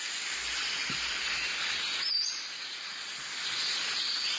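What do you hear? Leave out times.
Many birds chirping and calling at once, with short high calls overlapping over a steady hiss. A few louder calls stand out.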